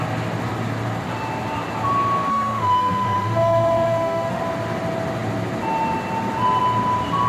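Electric commuter train standing at the platform: a steady low hum with several clear whining tones over it, each held about a second before stepping to another pitch.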